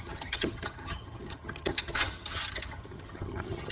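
Ratchet wrench clicking as a socket on an extension turns a bolt at the base of a 2003 Corvette Z06's six-speed shifter. Scattered single clicks lead up to a fast run of ratcheting about two and a half seconds in, and a shorter run comes near the end.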